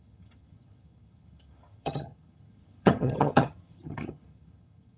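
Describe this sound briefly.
Metal hand tools clinking, knocking and scraping against a Sea-Doo jet pump housing as the cut wear ring is worked loose with a flat tool. The knocks come in scattered groups.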